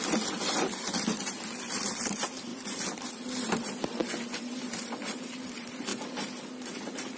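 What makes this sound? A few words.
plastic sack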